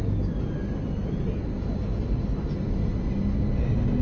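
Tram running, heard from inside the car: a steady low rumble of wheels on rails. Near the end a whine from the electric traction motors rises in pitch as the tram picks up speed.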